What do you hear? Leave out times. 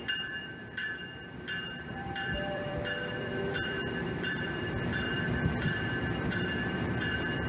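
CC 206 diesel-electric locomotive running past close by.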